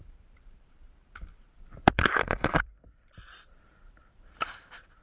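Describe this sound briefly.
Rustling, scuffing and light knocks from a player's gear and riot shield as he moves through tall weeds.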